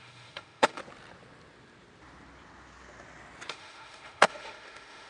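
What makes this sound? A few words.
skateboard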